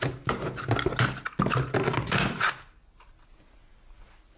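Firework fountain tubes and plastic stands knocking against each other and the cardboard box as they are handled and lifted out. A run of knocks and clicks, the loudest about two seconds in, stops about three seconds in.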